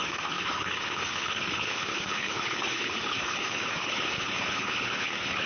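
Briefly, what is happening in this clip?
Grass-chopper hammer mill running steadily and loudly while rice husks are pressed into its hopper and ground into fine bran.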